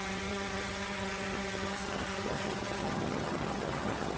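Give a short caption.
Hexacopter's electric motors and propellers buzzing loudly at a steady pitch, picked up close by the onboard microphone.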